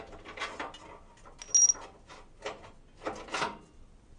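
Hand tools on a track bar bolt: scattered metal clicks and knocks and a short scrape, with one sharp metallic clink, the loudest sound, a little under two seconds in.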